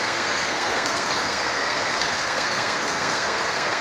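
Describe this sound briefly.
Heavy rain pouring down steadily, with drops hitting a corrugated roof in a dense, even patter.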